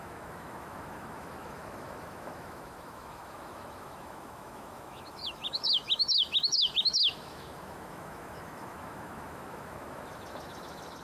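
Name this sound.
bird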